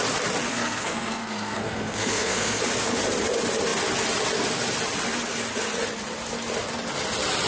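Upright vacuum cleaner running with a steady rushing hiss and a faint hum, dipping and swelling in level a couple of times as it is moved over a rug.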